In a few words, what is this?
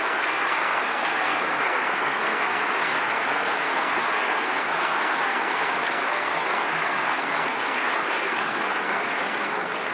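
applause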